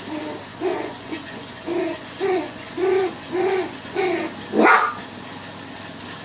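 Poodle puppies at play giving short yips, each rising and falling, about two a second. About five seconds in comes one loud, sharp yelp.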